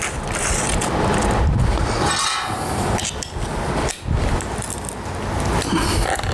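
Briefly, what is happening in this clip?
Hands working on a handheld angle grinder: irregular clicks, rattles and scrapes of its metal and plastic parts, with no steady motor sound.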